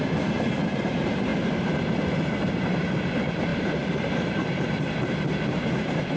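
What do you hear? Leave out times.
Freight train of railway tank cars rolling past close by: steady rumble of steel wheels on the rails with a clickety-clack as the wheelsets cross rail joints.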